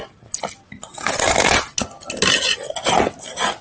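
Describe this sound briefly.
Biting and chewing a mound of packed shaved ice.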